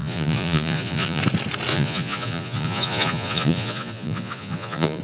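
Mongoose Selous mountain bike moving over rough ground: a steady crunching noise with many sharp clicks and rattles.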